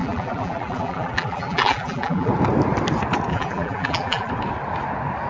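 Light clicks and clinks as a dog noses into a plastic bucket, with one sharper, louder click about one and a half seconds in. A steady outdoor background noise runs under it.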